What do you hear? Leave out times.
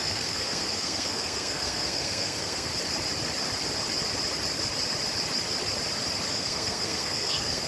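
Water splashing and trickling down the rocks of a rockery waterfall, a steady rushing noise with no change in level. A constant high-pitched hiss or drone sits above it.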